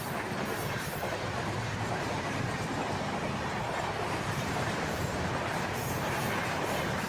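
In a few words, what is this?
train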